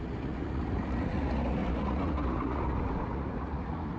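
A motor vehicle passing along the street: a steady engine and road noise that swells to its loudest about two seconds in and then fades.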